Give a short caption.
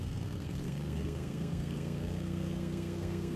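Cub Cadet RZT-50 zero-turn mower engine running.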